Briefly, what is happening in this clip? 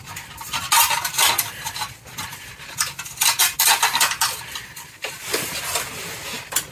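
Scattered light metallic clicks and clinks.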